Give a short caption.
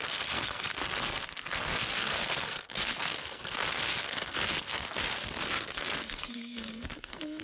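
Cooking noises: scattered light clicks and knocks of pots and utensils.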